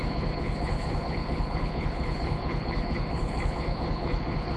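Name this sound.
diesel locomotive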